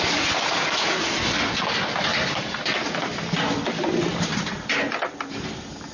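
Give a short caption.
Belt-type walnut color sorter running: a dense, continuous clatter of whole-shell walnuts knocking and rattling on the machine's steel chutes, over a steady rushing noise.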